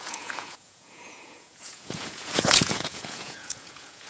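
A five-iron shot played from the rough: soft rustling, then one sharp, loud crack of the clubface striking the ball about two-thirds of the way through, for a low punch shot that gets the ball out.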